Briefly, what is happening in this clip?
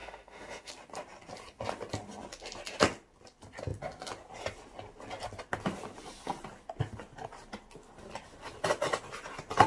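Cardboard shipping box being handled and its packing tape picked at and peeled, giving scattered scratches, rustles and small clicks.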